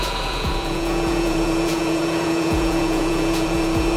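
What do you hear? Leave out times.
Steady blowing rush of a hot air rework gun.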